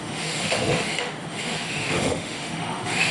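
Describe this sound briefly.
Small upturned bowls being slid and shuffled around on a tabletop, scraping irregularly with several light knocks.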